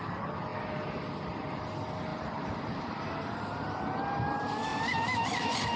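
Brushless electric motor of a Pro Boat Sonicwake V2 RC boat whining across the water. It holds a steady pitch, then winds up smoothly from about halfway through as the throttle opens. Near the end the whine gets louder and warbles, the boat running fast and a little bouncy on its trim tabs.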